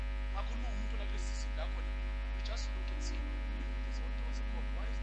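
Steady low electrical hum with a ladder of overtones, the loudest thing throughout. Faint, scattered voices murmur underneath.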